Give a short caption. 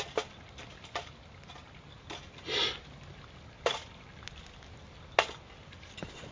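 Small wood fire crackling in a UCO Flatpack Grill.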